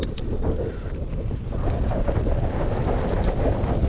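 Wind buffeting the camera microphone on a fast mountain-bike descent, mixed with the crackle and rattle of tyres rolling over rough ground. Two sharp clicks sound just after the start.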